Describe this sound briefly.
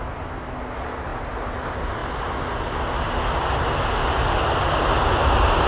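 A Shinkansen train passing at about 256 km/h.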